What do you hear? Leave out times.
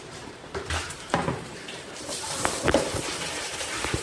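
Peanuts being washed by hand in a metal colander in a plastic basin. The colander clinks a few times.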